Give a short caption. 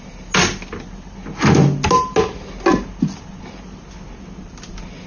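A few clicks and knocks.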